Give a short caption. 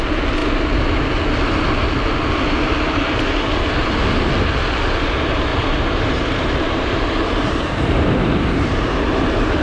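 Steady wind rush on a handlebar-mounted GoPro's microphone over the hum of a Scott Scale mountain bike's tyres rolling on asphalt.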